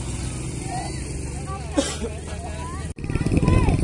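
Steady low hum of an idling motor vehicle engine, with faint chatter of people in the background and a brief sharp sound about two seconds in. Just after three seconds the sound cuts off, and a louder, rougher low rumble takes over.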